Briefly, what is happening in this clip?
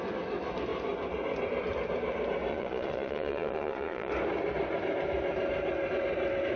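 Lionel O-gauge model freight train running on three-rail track, its metal wheels rolling steadily.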